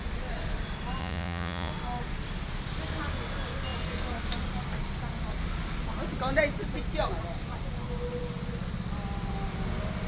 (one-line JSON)
{"title": "東協第一廣場, Taichung City - the mall", "date": "2016-09-06 16:35:00", "description": "the mall, Walking in different shops, Traffic Sound", "latitude": "24.14", "longitude": "120.68", "altitude": "93", "timezone": "Asia/Taipei"}